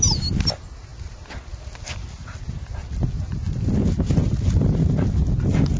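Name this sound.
dog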